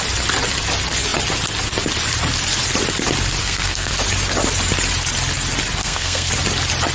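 Light rain falling on a window pane: a steady hiss with scattered single drops ticking irregularly, a few of them louder.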